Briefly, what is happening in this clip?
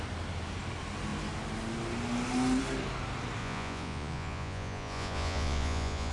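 Street traffic from passing cars and other motor vehicles, a steady wash of road noise.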